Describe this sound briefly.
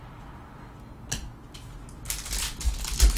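Trading cards being handled and flipped through by hand: a few sharp clicks of card stock.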